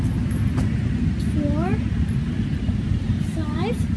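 A steady low rumble with two short rising squeaks about two seconds apart, from a backyard wooden swing set's chains and hangers.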